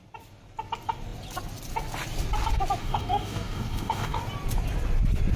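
Chickens clucking in short, repeated calls, with a low rumble building up near the end.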